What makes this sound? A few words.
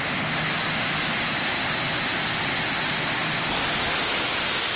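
jet engine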